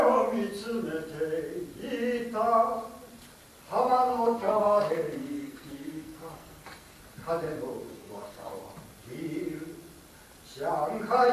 The beginning of a strange performance.